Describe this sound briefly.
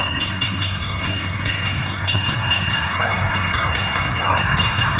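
Grade-crossing warning bell ringing in steady repeated strokes as a Metra commuter train approaches.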